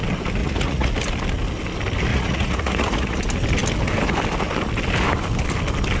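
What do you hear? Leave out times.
Mountain bike riding fast down a dirt trail: steady wind noise on the microphone over the low rumble of tyres rolling on dirt, with frequent small clicks and rattles.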